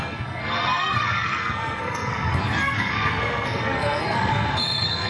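Youth basketball game in a gym: a basketball bouncing, sneakers squeaking on the hardwood floor, and players calling out, all echoing in the hall. Near the end comes a short, steady, high-pitched whistle blast, fitting a referee's whistle.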